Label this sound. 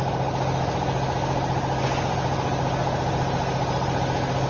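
hydraulic baler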